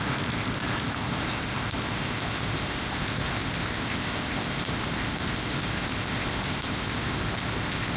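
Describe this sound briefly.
Wood campfire crackling, with irregular sharp pops and snaps over a steady low rushing background.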